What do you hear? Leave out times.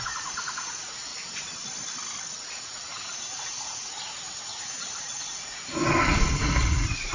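Brown bear roaring and growling in deep bursts.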